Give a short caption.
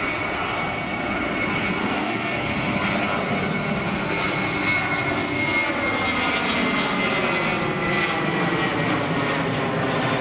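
Twin-engine jet airliner climbing out after takeoff and passing overhead.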